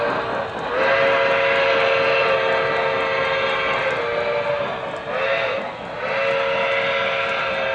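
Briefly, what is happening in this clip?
Model steam locomotive's onboard sound system blowing its whistle in a series of long and short blasts.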